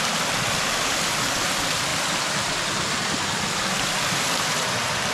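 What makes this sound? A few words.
stream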